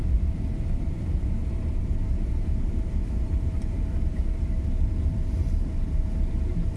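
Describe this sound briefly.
Steady low rumble of a jet airliner rolling on the ground after landing, heard inside the cabin, with a faint steady hum over it.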